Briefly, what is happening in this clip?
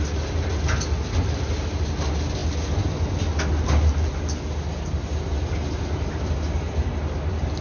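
Steady low rumble inside a moving Ferris wheel gondola, with a few faint clicks and knocks.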